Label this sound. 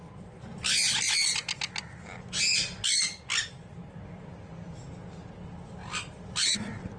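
parrot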